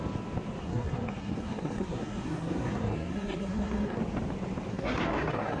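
Wind rushing over the microphone of a camera carried on a moving motorcycle, with road noise underneath. About five seconds in, the rush grows louder for a moment.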